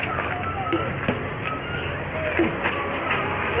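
Badminton rackets hitting a shuttlecock in an outdoor rally: a few sharp thwacks, the first about a second in, over faint background voices.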